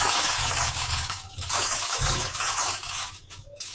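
Aluminium foil crinkling and rustling as it is pressed down and wrapped around the rim of a cooking pot to seal it, with a brief break about one and a half seconds in and a short pause near the end.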